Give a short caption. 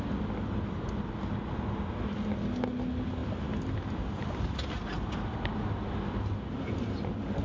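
BMW 118d four-cylinder turbodiesel engine and road noise heard from inside the cabin while driving hard on track.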